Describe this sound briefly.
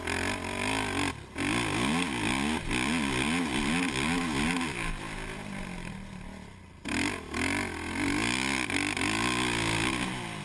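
2006 Honda TRX450R quad's single-cylinder four-stroke engine being ridden hard on a dirt motocross track, revving up and falling back again and again as the throttle is opened and closed. Its pitch climbs through each burst, with several short lulls where the throttle is shut off.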